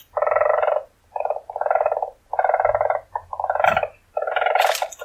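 Weasel purring in a string of short, rapidly pulsed bouts, each about half a second to a second long with brief gaps between.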